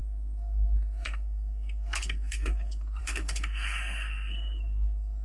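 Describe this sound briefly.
Typing on a computer keyboard.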